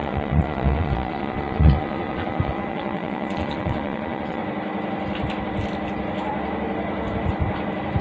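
A person eating noodles close to the microphone: soft slurps, chewing and small mouth clicks, with a few low thuds, over a steady mechanical hum.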